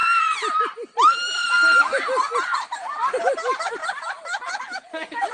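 A girl screams twice in long, high-pitched shrieks, then there is rapid laughter.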